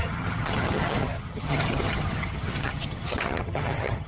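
Knocks and clatter of a work crew handling and stacking tent flooring panels, with irregular sharp bangs over a steady outdoor background noise.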